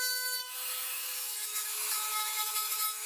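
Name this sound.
rotary tool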